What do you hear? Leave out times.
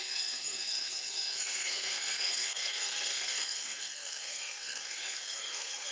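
A few scattered knocks and clicks.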